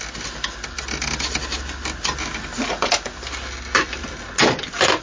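Plastic front panel of an APC Smart-UPS 750 being worked loose from its sheet-metal chassis by hand: a run of small plastic and metal clicks and rattles, with three sharper clicks near the end.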